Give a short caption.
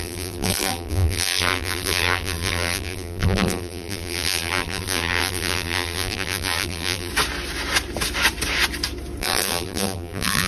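Dishwashing by hand in a stainless steel sink: a soapy sponge scrubbing dishes and utensils, with scattered knocks and clinks of dishware against the sink.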